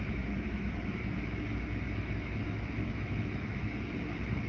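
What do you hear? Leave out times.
Automatic tunnel car wash running: spinning cloth brushes and water spray working over foam-covered cars, over a steady low machinery hum.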